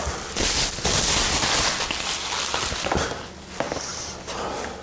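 Paper and cardboard packaging rustling and crinkling as a knife's box and its wrapping are handled, with a few light taps and clicks. The loudest rustle comes about a second in and lasts about a second.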